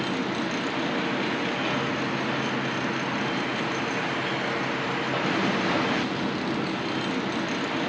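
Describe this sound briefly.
Steady New York City street din: a dense, even roar with a low hum underneath.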